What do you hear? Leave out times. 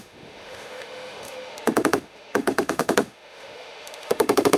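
Hammer driving nails through a metal drip edge into the roof eave, in repeated bursts of rapid, sharp strikes.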